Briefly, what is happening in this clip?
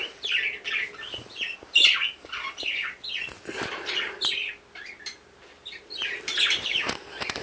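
Pet bird in its cage chirping repeatedly in short calls, with a few faint knocks in between.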